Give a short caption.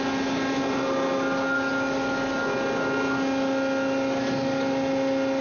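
Electric motor of a forklift battery-changing machine whining at a steady pitch.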